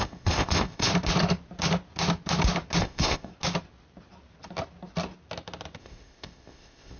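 Manual typewriter being typed on: a quick run of sharp key strikes, then fainter, sparser strikes after about four seconds.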